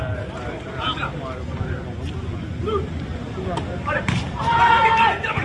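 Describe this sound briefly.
Volleyball rally: sharp thuds of the ball being struck, with men's voices shouting.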